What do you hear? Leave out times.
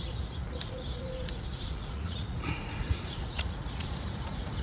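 Scattered light metallic clicks and clinks of ignition coils and their small bolts being set into place by hand on an engine, over a steady low rumble.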